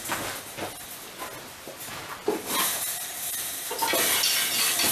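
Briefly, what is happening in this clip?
Welded steel reinforcing mesh sheets clinking and rattling as they are handled and stood against a wall.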